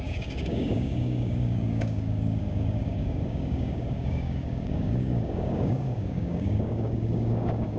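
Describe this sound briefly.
Motorcycle engines running.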